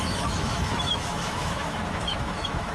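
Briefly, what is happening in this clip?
Crawler bulldozer's diesel engine running steadily, with the steel tracks giving off short high squeaks and rattles as it works.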